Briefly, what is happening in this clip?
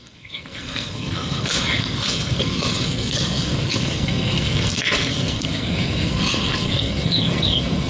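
A long-handled garden tool chopping into soil and corn stalks.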